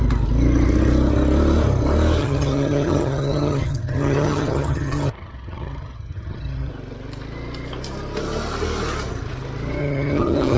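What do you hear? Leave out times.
Off-road motorcycle engine running and revving over rough ground, with scraping and clatter.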